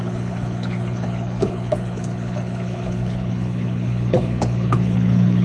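Aquarium filter running: water pouring from its outflow into the tank over a steady pump hum, with a few small clicks and splashes.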